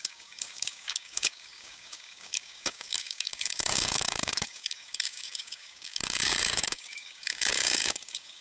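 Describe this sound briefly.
Repeated short bursts of rustling and scraping, about a dozen spread out with pauses between them, from plastic hardware bags and particleboard desk parts being handled during flat-pack assembly.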